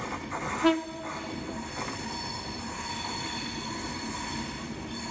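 Avanti West Coast Class 390 Pendolino electric train approaching along the platform: a short horn toot about a second in, then its running noise with a steady high-pitched wheel squeal.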